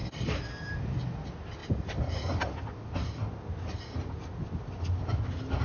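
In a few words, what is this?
hand tools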